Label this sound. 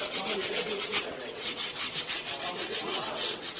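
brake shoe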